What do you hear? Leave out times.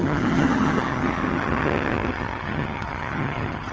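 Gusty wind buffeting the microphone, with the steady drone of an approaching Pilatus PC-12 NGX single turboprop under it.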